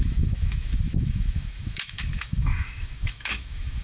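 Hand-held metal staple gun driving staples into a wooden seat frame: three quick sharp snaps about two seconds in, then one louder snap about a second later. Under them runs a loud, uneven low rumble.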